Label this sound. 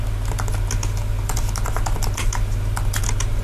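clicks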